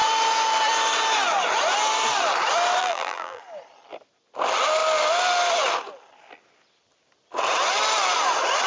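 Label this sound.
chainsaw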